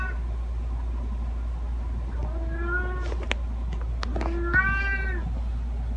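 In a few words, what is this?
cat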